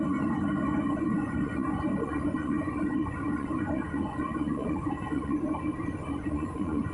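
Excavator's diesel engine and hydraulics running steadily, a constant drone with several steady tones, heard from inside the cab.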